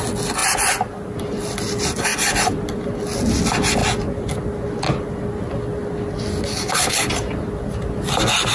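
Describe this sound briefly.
Kitchen knife slicing and dicing sausage on a wooden cutting board: scraping strokes as the blade draws through.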